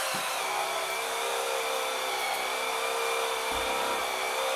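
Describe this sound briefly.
JML Swivel Sweeper cordless battery sweeper running, its brush motor whining steadily as it is pushed back and forth.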